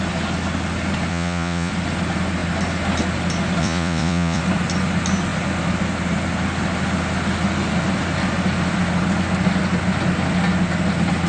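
Crawler bulldozer's diesel engine running steadily as the dozer pushes a pile of soil, a low even hum that grows slightly louder.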